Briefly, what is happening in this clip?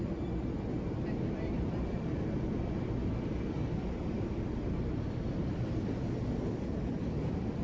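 New MBTA Red Line subway cars, built by CRRC, pulling into an underground station.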